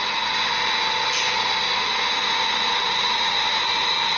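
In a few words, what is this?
machine noise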